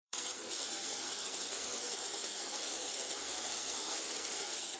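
Steady machine noise with a strong high-pitched hiss that starts suddenly about half a second in: a running snap-button attaching machine in a garment workroom.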